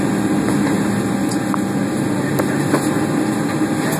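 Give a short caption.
Steady cabin hum and air rush inside a Boeing 757 airliner as it moves off the gate, with a couple of brief clicks.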